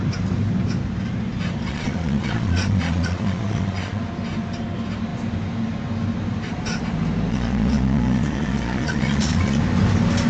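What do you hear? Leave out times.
Inside an Iveco Daily diesel minibus on the move: steady engine and road rumble with repeated short squeaks and clicks from the underbody parts, squeaking with wear.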